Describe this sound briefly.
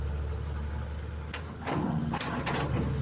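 Diesel engine of a Kobelco SK07 tracked excavator running steadily while it digs, with four short bursts of metallic clanking and scraping from the bucket and arm working through mud and debris.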